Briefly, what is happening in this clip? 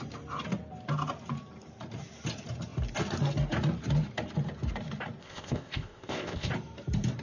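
Hands handling cables and the motherboard inside a steel desktop PC case: a busy stream of small plastic and metal clicks, taps and rattles, with dull knocks scattered through it.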